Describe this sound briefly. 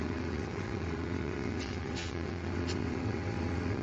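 Air compressor running steadily while a tyre is inflated through a clip-on chuck, with a few short clicks and hisses on top.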